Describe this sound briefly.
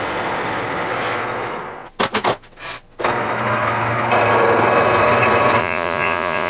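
Bridgeport milling machine running, with a homemade fly cutter cutting an O-ring groove around a shift-rod bore in a Land Rover Series III gearbox housing.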